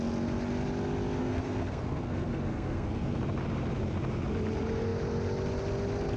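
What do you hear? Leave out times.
Aprilia Tuono 1000R's V-twin engine under way.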